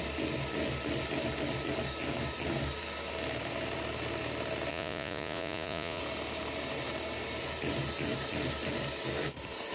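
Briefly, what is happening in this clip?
Scarlett electric hand mixer running steadily, its beaters whisking thick mayonnaise in a bowl: a motor hum with a light rattle.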